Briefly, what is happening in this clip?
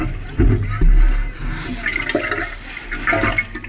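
Water sloshing and gurgling around a shovel-mounted camera as the shovel blade is plunged under river water.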